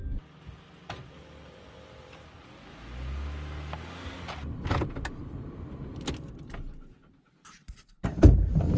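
Ram ProMaster van out on a muddy dirt track, its front tyre on recovery traction boards: a low engine hum with several sharp clicks. After a short near-silent gap, a loud thump and then steady, louder engine and road noise from inside the cab, from about eight seconds in.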